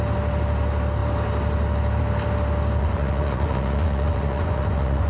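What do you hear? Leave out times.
GMCU-15 diesel locomotive running steadily at speed: a low engine drone with a steady high whine over a constant rushing noise.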